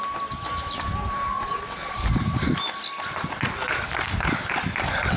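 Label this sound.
footsteps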